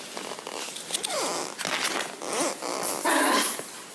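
Small Pomeranian dog whining softly in short sliding glides, then a brief louder rustle near the end.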